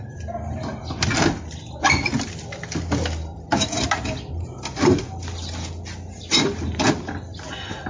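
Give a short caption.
Metal clinks and knocks of hand tools working under the rear of a VW Beetle as its engine is unbolted for removal.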